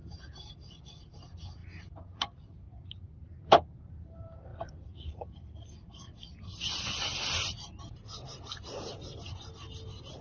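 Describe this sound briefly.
Sharpening stone on a guided fixed-angle knife sharpener scraping along a steel blade's edge.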